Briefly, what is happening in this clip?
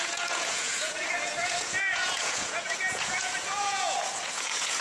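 Youth ice hockey play on an outdoor rink: skates scraping the ice and a few sharp clacks of sticks and puck. Voices call out and shout throughout.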